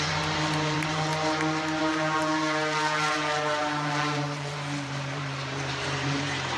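Aerobatic race plane's Lycoming six-cylinder piston engine and propeller at full power, running steadily as the plane flies low past.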